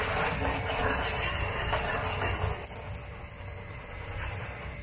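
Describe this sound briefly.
Grated-potato rösti frying in butter in a non-stick pan.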